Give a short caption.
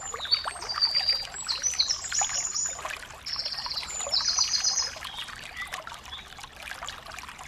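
Steady trickling water.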